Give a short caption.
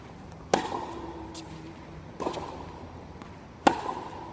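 Tennis ball struck by rackets in a steady baseline rally.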